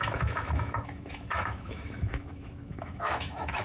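Shetland sheepdog nosing at a plastic puzzle feeder: scattered soft clicks and knocks from the toy's plastic pegs and sliding covers, with a few louder knocks, one near the end.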